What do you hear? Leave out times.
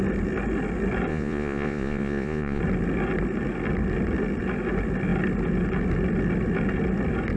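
Steady rushing noise of a road bicycle being ridden, with wind over the ride camera's microphone and tyre hum on the road.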